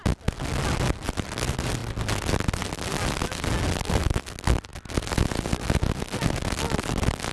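Rally car engine working hard at speed, heard from inside the cabin, broken by repeated sharp pops and bangs and a few brief dips in the engine note as the throttle is lifted or a gear is changed.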